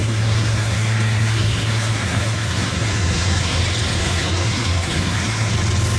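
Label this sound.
freight train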